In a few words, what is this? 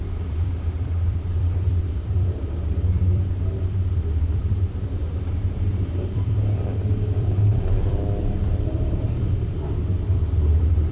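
train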